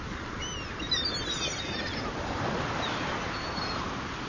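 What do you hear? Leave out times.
Ocean waves washing in a soft, swelling rush.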